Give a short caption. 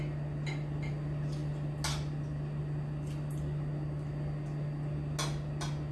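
Spoon and fork clinking against a plate and a glass bowl while eating, in scattered single clinks.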